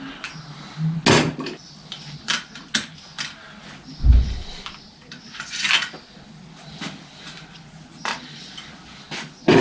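Scattered clicks, clinks and knocks of small hand tools and bicycle parts being handled during wiring work on a bicycle, with a sharp knock about a second in and a dull thud about four seconds in.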